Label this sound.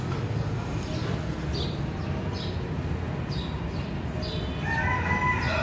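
rooster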